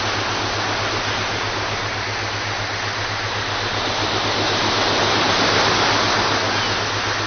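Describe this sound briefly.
Ocean surf: waves swell and recede slowly.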